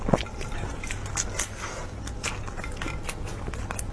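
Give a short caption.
Marinated shellfish being broken apart by plastic-gloved hands close to the microphone: irregular sharp cracks and crackles of shell snapping, over a steady low hum.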